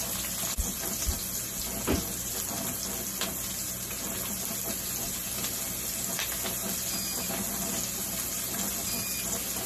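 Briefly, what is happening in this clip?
Chopped onion and garlic sizzling in a little oil in a pan on a gas burner, a steady hiss.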